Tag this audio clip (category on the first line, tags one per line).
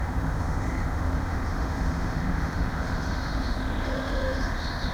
Soundscapes > Nature
data-to-sound
Dendrophone
modified-soundscape
nature
phenological-recording
soundscape